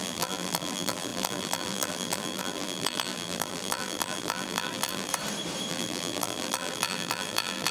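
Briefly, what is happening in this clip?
Power hammer running with a fast, steady clatter of blows as a hot steel knife blank is forged under it.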